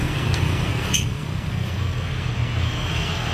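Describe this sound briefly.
A motor vehicle's engine running close by on the road, a steady low rumble that slowly fades away.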